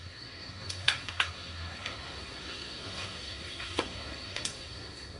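Several sharp, separate clicks and taps as plastic syringes and a utility knife are set down on a hard countertop, the loudest at the very start, over a faint steady background hum.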